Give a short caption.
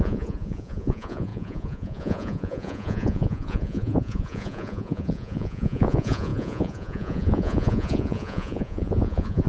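Wind buffeting the microphone in gusts, with water lapping and slapping against the hull of a small boat drifting on choppy water.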